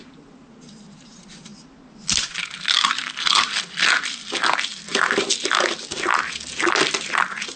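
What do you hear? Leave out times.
Dry soap shavings crushed and squeezed by hand, giving dense, crisp crunches and crackles.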